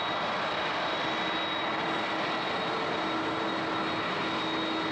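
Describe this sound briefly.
Airbus A350-900's Rolls-Royce Trent XWB jet engines running at taxi power: a steady rushing noise with a high, even whine laid over it.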